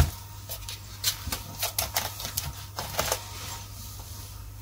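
Thick card pages of a handmade scrapbook album being turned and handled: a knock at the start, then a run of short, soft papery clicks and rustles that stop about three and a half seconds in.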